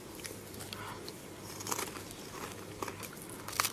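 Snack packet crinkling faintly, then a crunchy bite into a fish-shaped wafer snack near the end, with a few sharp crunches.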